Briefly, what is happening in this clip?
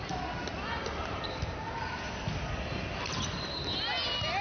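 Volleyball rally: a ball struck sharply.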